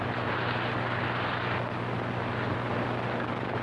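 Steady low hum and hiss of an old film soundtrack, with a few faint clicks.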